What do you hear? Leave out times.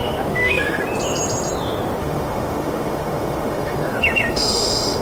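Small songbirds calling faintly.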